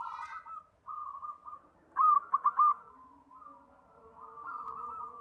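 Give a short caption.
Zebra dove (perkutut) cooing.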